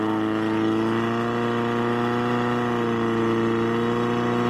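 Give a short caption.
Portable fire pump's engine running hard.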